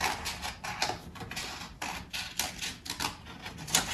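Scissors snipping through a folded sheet of paper, cutting out a paper stocking: faint, irregular short snips, about two or three a second.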